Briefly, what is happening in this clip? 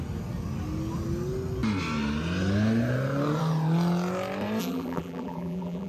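Drift car engine revving hard.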